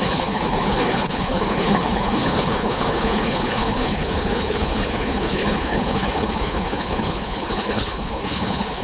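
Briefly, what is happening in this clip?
Freight train cars, tank cars and covered hoppers, rolling past: a steady rumble and clatter of steel wheels on the rails.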